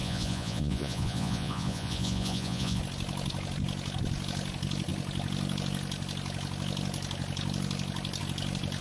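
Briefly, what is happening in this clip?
Homemade tractor's Mercedes diesel engine idling steadily.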